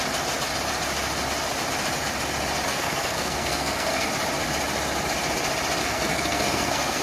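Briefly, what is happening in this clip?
Bomag roller compactor's diesel engine running steadily, with a strong low hum and no change in pitch.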